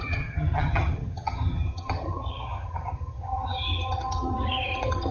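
Computer mouse clicking several times, in separate clicks spread out over a few seconds.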